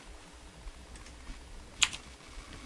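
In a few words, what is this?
keyboard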